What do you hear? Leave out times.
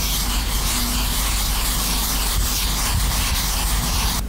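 Close-miked ASMR trigger.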